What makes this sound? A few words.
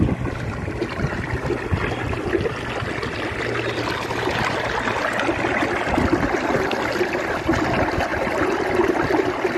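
flowing water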